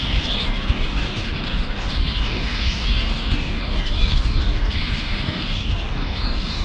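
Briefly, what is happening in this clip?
A flock of about 300 red-winged blackbirds in one tree calling all at once: a dense, unbroken chatter of overlapping chirps and short whistles.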